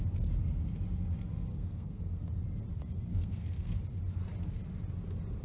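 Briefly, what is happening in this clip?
Car driving slowly along a dirt and gravel road: a low, steady rumble of engine and tyres.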